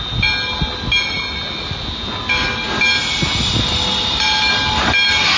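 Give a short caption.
Nevada Northern Railway No. 93, a 2-8-0 Consolidation steam locomotive, runs past slowly with a regular rhythm of ringing clicks from its wheels on the rails.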